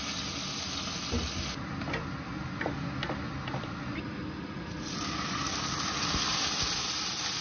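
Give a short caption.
Kitchen cooking sounds.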